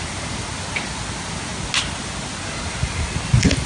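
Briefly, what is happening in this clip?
Wood fire in a metal fire pit crackling faintly, with a handful of sharp, scattered pops.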